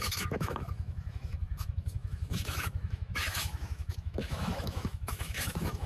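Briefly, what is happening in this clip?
Steel trowel and wooden float scraping and smoothing wet cement mortar in a metal mould, in a series of separate strokes.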